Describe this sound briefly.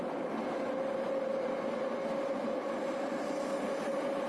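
Moscow metro train running, heard from inside the carriage: a loud, steady rumble of wheels on rails with a whine that climbs slightly in pitch.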